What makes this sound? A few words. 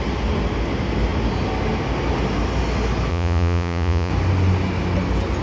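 traffic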